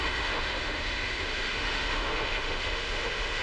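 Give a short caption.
Motorcycle engine heard from on board, its revs rising and falling, over a steady low rumble.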